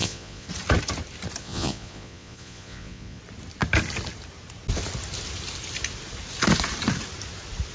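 Long dry wooden branches knocking and clattering as they are handled and dropped onto the ground, with a few sharp knocks; the loudest come about half a second in and about six and a half seconds in.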